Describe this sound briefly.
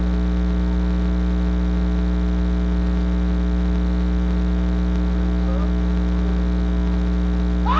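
Loud, steady electrical hum with a buzz of many evenly spaced overtones, unchanging throughout, that swamps the room sound.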